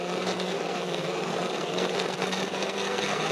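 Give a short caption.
A race car's engine under racing load, heard from inside the cockpit.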